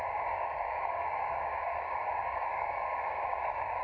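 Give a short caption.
Kenwood TH-D74 handheld receiver with its squelch held open, giving a steady hiss of band noise from its speaker. The hiss stays clean with no whine or buzz, a sign that the car running in electric mode causes no interference.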